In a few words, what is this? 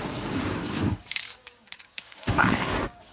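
fire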